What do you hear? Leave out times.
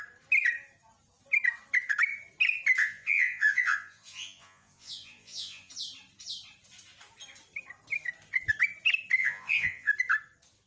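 Yellow-vented bulbul singing.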